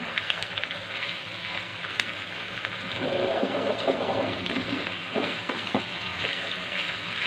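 Raw chicken pieces frying in oil with sautéed onions and carrots in a frying pan, sizzling steadily as they are stirred with a wooden spatula. A few sharp knocks of the spatula against the pan come through.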